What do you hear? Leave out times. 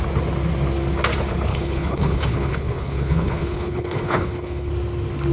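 Kubota KX080 excavator's diesel engine running steadily with a high hydraulic whine, and scattered knocks and clicks of the machine working dirt.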